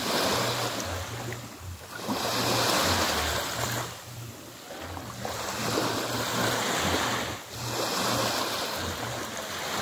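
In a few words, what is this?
sea waves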